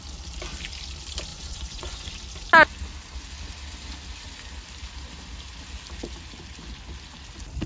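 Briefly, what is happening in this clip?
Stirring in a cooking pot, a utensil knocking against its sides.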